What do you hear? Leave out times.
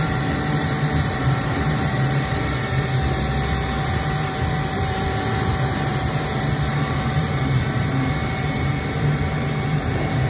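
Steady mechanical hum of a powered-up CNC vertical machining center (Dugard Eagle 850): a low drone with one thin, steady higher tone held throughout.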